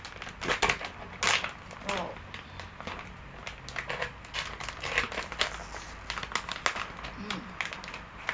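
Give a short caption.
Shiny foil potato-chip bag crinkling and crackling in irregular bursts as hands work it open.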